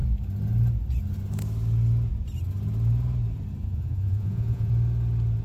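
1984 Chevy Citation X11's 2.8-litre V6 running just after a cold start, kept alive on the gas pedal because it has no choke. It rises and falls in speed several times, swelling about a half, one and a half, two and a half and four and a half seconds in. The exhaust is loud through the original muffler, with no leaks.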